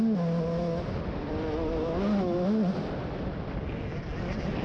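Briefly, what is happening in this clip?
Motocross dirt bike engine heard on board from the rider's helmet, its note rising and falling as the throttle opens and closes.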